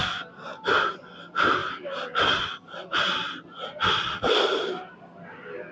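A weightlifter taking a quick series of about seven sharp, forceful breaths, roughly one every 0.7 seconds, while standing under a heavy barbell and bracing to squat. The breaths stop about five seconds in.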